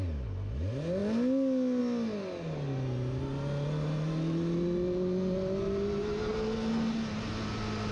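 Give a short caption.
Honda CBR600F4's inline-four engine running under way, with wind rush: it holds a steady pitch.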